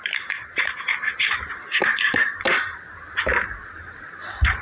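Clicks, taps and scrapes of a small object being handled close to a phone microphone, in an irregular run over the first few seconds, with one sharp knock near the end.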